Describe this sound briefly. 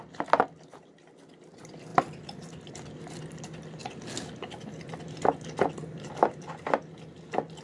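Dog eating wet, sloppy food from a plastic bowl: rapid, irregular wet smacking, lapping and chewing, with its muzzle knocking and scraping against the bowl.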